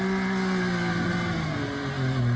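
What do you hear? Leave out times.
Yamaha YXZ1000R side-by-side's three-cylinder engine running hard at high revs.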